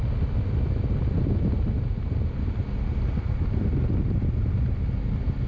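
Wind rushing over the microphone on a Honda Africa Twin parallel-twin motorcycle riding at road speed, with the engine running underneath; a loud, steady noise.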